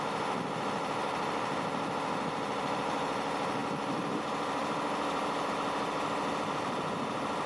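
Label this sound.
truck engine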